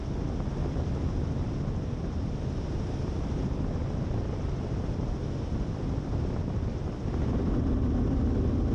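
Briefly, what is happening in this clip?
Robinson R44 helicopter in flight: a steady rush of rotor and engine noise mixed with wind on the microphone.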